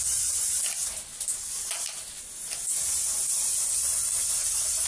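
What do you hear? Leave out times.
CaDA brick-built RC buggy's electric drive motor and plastic gearing whirring with a high hiss as it drives.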